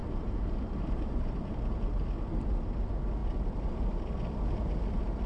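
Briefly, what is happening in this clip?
Steady road and engine noise of a car cruising on a paved two-lane highway, heard inside the cabin.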